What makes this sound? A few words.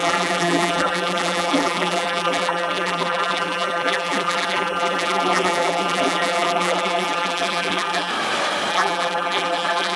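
freight train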